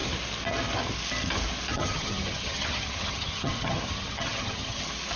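Chopped onions, bell pepper and celery sizzling in a metal pot as a wooden spatula stirs them, with a few scrapes and knocks of the spatula against the pot.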